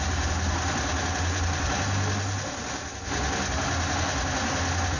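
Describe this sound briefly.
Pneumatic paint spray gun hissing as clear coat is sprayed onto a car body, over a steady low motor hum.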